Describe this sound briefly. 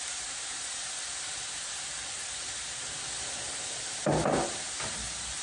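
Potatoes frying in oil in a frying pan: a steady, soft sizzle.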